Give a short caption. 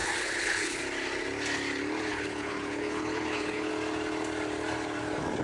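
An engine running.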